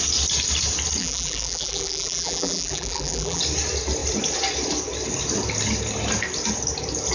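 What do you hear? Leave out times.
Hot oil sizzling and crackling in a kadai as a tempering of garlic, dried red chillies, curry leaves and mustard seeds fries, with a wooden spatula stirring now and then. A low steady hum runs underneath.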